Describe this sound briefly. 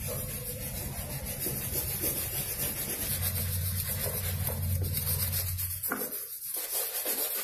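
Two bristle brushes scrubbing wet, soapy sneakers at once: a steady scratchy rubbing.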